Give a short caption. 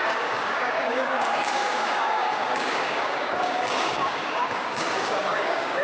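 Boxing gloves landing punches, a string of sharp slaps and thuds, under shouting from the corners and spectators.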